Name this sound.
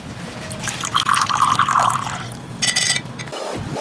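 water pouring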